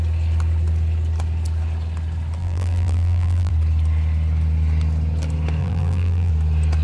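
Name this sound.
chicken pecking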